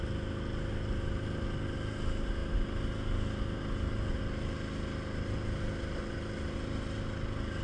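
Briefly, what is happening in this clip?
A small inflatable speedboat's outboard motor running steadily under way, with water rushing past the hull.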